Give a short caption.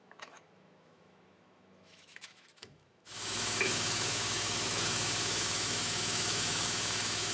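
A few light metal clicks of handling.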